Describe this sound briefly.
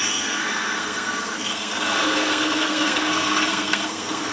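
WoodRiver parting tool cutting into a small piece of spinning maple on a wood lathe, parting it off at a slight upward angle: a rasping cut that comes and goes in spells over the lathe's steady running. Later the cutting stops and only the lathe runs on, with one short rising squeak.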